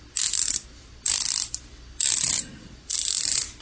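Titan 11330 quarter-inch drive 90-tooth nano ratchet worked back and forth by hand: four short bursts of fine, rapid pawl clicking, about one a second.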